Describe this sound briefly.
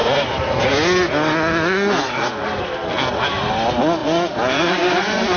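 Several 125cc two-stroke motocross bikes racing, their engines revving up and down as riders accelerate and back off around the track. The pitch of the engines keeps rising and falling throughout.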